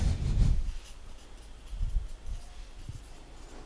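A pen writing, with short irregular strokes and pauses between them.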